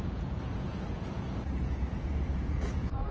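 Outdoor street background noise with traffic: a steady hiss under a low rumble that swells about halfway through and eases off a second or so later.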